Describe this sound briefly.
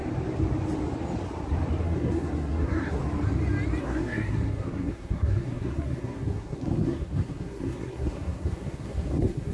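Wind buffeting a handheld camera's microphone, a steady low rumble, with faint distant voices wavering over it.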